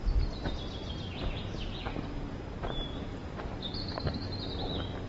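A songbird singing: a run of quick high notes falling in pitch, a single short note, then a second falling run. Footsteps on the trail sound under it.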